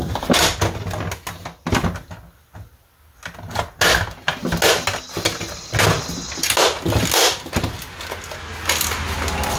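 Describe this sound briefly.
Plastic shell parts of a Nerf Vulcan blaster knocking and clicking as they are handled and fitted back together: an uneven run of taps and clunks.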